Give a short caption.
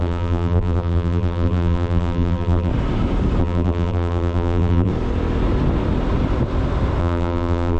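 Motorcycle engine running steadily on the move, mixed with wind noise on the microphone: an even, unbroken low rumble.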